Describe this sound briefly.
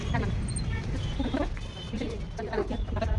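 City street ambience: a steady low traffic rumble with scattered short, high sounds above it.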